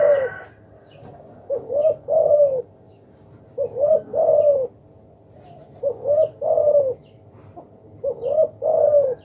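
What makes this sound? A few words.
dove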